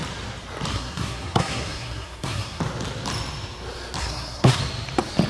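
A basketball bouncing a few times at irregular intervals on a hardwood gym floor, the loudest bounce about four and a half seconds in, with brief high sneaker squeaks on the floor a little before it.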